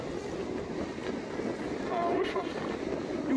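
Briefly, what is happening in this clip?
Small sea waves breaking and washing over a shallow sandy shore, with wind buffeting the microphone.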